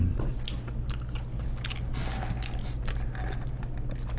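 A person chewing and biting fast food close to the microphone, with irregular wet crunches and mouth clicks.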